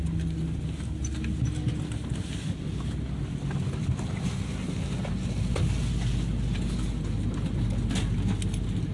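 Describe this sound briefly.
Cabin noise inside a Boeing 737-500: a steady low rumble, with low hums that slowly fall in pitch.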